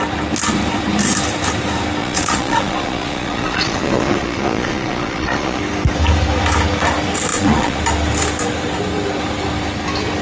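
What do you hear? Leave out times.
Green chillies being sliced on a boti blade.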